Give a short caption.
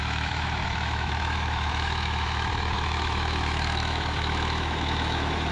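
Swaraj 855 FE tractor's three-cylinder diesel engine running steadily under load as it pulls a 16-disc harrow through the soil, at about 1600 RPM in first gear.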